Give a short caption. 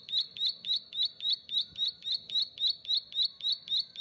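Plain prinia (prenjak sawah) singing.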